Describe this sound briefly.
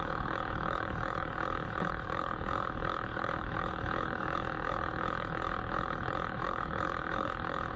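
Subway train running at speed through a tunnel: a loud, steady rumble of wheels on rails with a high-pitched running hum on top, pulsing rapidly and evenly.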